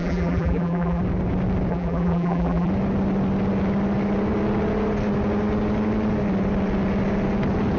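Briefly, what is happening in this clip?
Vintage Formula Ford's Ford Kent 1600 crossflow four-cylinder engine running hard at high revs under racing, heard from the cockpit, with wind rushing past. Very loud throughout, the engine note mostly holding a steady pitch.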